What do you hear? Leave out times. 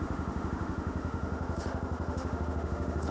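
Honda CB300's single-cylinder engine idling steadily in slow traffic.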